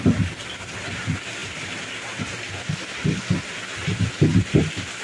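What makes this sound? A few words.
rain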